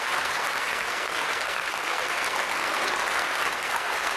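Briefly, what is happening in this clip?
Theatre audience applauding, a dense, steady clapping that holds at an even level throughout.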